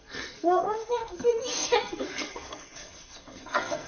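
A child's voice, a second or two of indistinct talk, then quieter with a few short clicks near the end.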